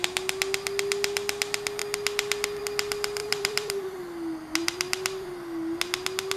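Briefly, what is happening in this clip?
Asclepion MCL31 Dermablate Er:YAG laser firing fractional pulses on the skin around the lips.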